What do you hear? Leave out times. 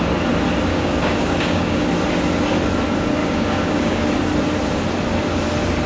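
Steady drone of ships' diesel engines and machinery, with the tug working alongside.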